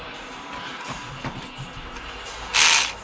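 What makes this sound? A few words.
scrubber brush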